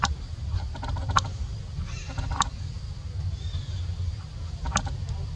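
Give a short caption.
Outdoor forest-floor ambience: a steady low rumble with four short, sharp clicks or snaps spread through it, and faint high chirps in the background.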